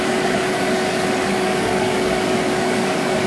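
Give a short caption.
A shop vacuum and a corded electric drill running steadily together. The drill turns a mill that cracks roasted cocoa beans, and the vacuum pulls air through the winnowing pipe to draw off the husk.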